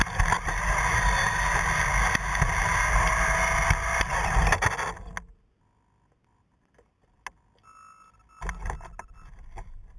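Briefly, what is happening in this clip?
Onboard sound of a radio-controlled car driving fast on tarmac: its motor's whine rises and falls with the throttle over loud road and wind noise.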